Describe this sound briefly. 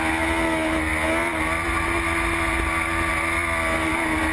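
BMW S1000RR superstock's inline-four engine at racing speed, heard from on the bike with wind rush.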